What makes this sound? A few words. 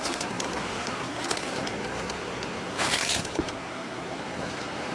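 running water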